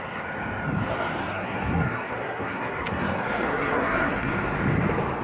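Freeway traffic: a steady rumble and hiss of passing vehicles that slowly grows louder, with a faint steady whine.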